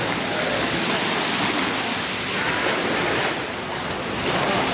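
Ocean surf washing in a steady rush that swells and eases a few times.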